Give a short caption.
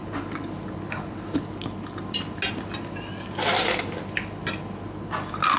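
Someone eating soup: quiet chewing, with a metal spoon now and then clinking and scraping against a ceramic bowl.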